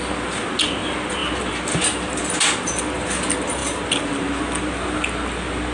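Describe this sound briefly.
Stainless steel knife and fork clinking and scraping on a plate in scattered sharp clicks, with mouth sounds of eating, over a low steady hum.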